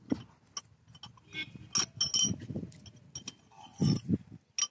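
A series of short, sharp clinks and knocks of hard objects, some ringing briefly. The loudest come about two seconds in, with a few more knocks near the end.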